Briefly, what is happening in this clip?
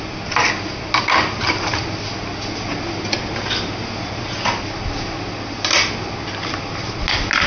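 Packaging being handled on a tabletop: scattered clicks, knocks and crinkles of plastic trays, cardboard inserts and a cable in a plastic bag being moved about. A faint steady hum runs underneath.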